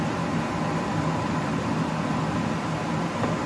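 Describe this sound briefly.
Steady machine hum of a running motor-driven appliance or fan, even and unchanging.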